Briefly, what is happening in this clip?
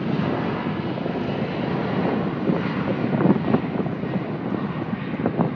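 Airbus A380's four turbofan engines at takeoff thrust during the takeoff roll.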